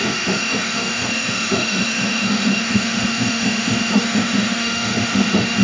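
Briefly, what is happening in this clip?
Handheld rotary tool with a small round burr grinding a V-groove along a crack in a plastic lawnmower fuel tank: a steady high motor whine over rough grinding.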